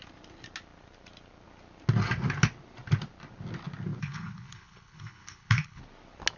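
Plastic parts of a Transformers Sentinel Prime toy figure clicking and knocking as they are handled and fitted together, with a denser clatter about two seconds in and a few sharp single clicks near the end.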